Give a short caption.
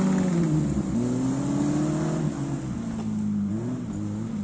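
Off-road 4x4 engines working through deep mud.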